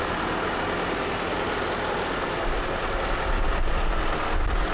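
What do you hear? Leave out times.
John Deere 6130R tractor and trailed AVR potato harvester running steadily at work, engine and harvester machinery together.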